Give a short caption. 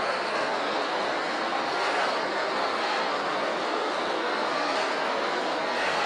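Onboard audio of an EasyGlider Pro electric RC glider in flight.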